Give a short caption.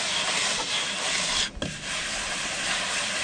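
Wooden hand float rubbing over fresh cement render, a steady rasping scrape.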